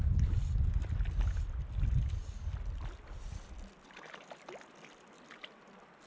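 Wind buffeting the microphone in an irregular low rumble, dropping away about three and a half seconds in and picking up again near the end, with scattered light ticks and small water splashes over it.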